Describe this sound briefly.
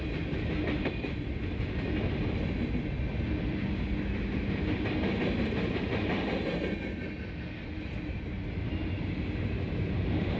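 Freight train of loaded covered hopper cars rolling past close by: a continuous rumble of steel wheels on rail with a steady ringing tone over it.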